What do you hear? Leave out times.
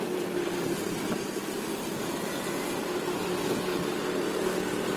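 Small mini ATV engine running close by.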